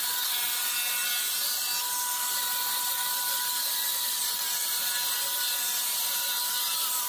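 Angle grinder with a sanding pad, running steadily while it sands the curved edge of a wooden board. It makes a steady motor whine over the rasp of the abrasive on the wood.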